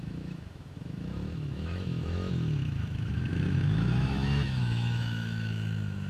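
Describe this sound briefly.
Small dirt bike engines running and revving across the field, rising and falling in pitch.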